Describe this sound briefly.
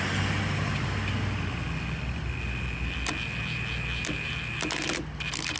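Power drill driving screws into the corner of an aluminum window frame: brief runs of the drill's high motor whine.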